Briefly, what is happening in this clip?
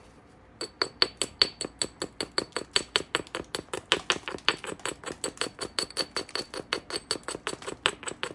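A hammerstone worked quickly against the edge of a black obsidian blade.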